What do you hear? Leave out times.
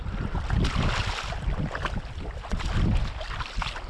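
Wind buffeting the microphone with a heavy low rumble, and small waves washing over the sand at the water's edge.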